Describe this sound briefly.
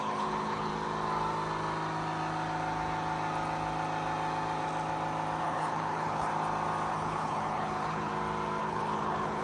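Pressure-washer lance spraying water over a truck's chassis, over a steady machine hum.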